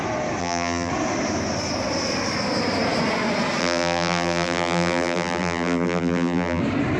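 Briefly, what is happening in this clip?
Dassault Rafale fighter jet passing overhead, the loud noise of its twin M88 turbofan engines swelling and sweeping down and back up in pitch as it goes by.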